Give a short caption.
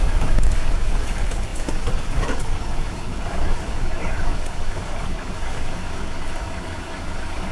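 Safari vehicle's engine running, heard from on board as a steady low rumble with a few knocks and rattles.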